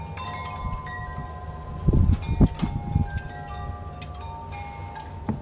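Chimes ringing, struck irregularly at many different pitches, their tones overlapping as they fade. A cluster of low thumps, the loudest sounds, comes about halfway through.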